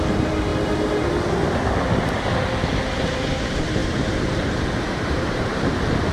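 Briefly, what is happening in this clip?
Surf breaking and washing up the shore, with wind rumbling on the microphone: a loud, steady wash of noise.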